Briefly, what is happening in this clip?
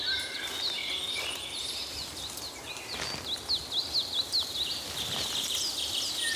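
Several songbirds singing together in woodland: quick high chirps all through.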